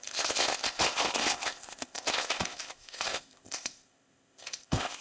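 Plastic wrapper of a 2019 Bowman Chrome baseball card pack being torn open and crinkled: about two seconds of crackling, then several shorter crinkles.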